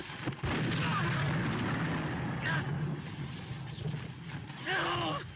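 Film soundtrack: loud, dense rumbling noise with a steady low drone for several seconds, then a man's voice about four and a half seconds in.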